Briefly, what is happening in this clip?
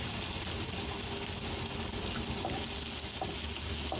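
Sliced shallots and garlic sizzling steadily in hot oil in a nonstick wok, stirred with a spatula that clicks and scrapes against the pan now and then.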